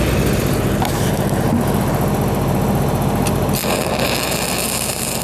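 Stick-welding arc crackling and hissing steadily, with more hiss from about three and a half seconds in.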